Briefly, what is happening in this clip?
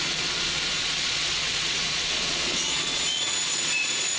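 Double-head CNC cutting saw running.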